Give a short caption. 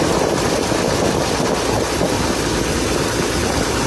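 A river ferry boat's engine running steadily while the boat is under way.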